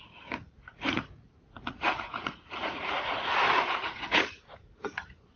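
Handheld edge banding trimmer shearing excess cherry wood-veneer edge banding off a board's edge. It gives a few crisp clicks and crunches, then a longer scraping cut about two to three and a half seconds in, then two more clicks.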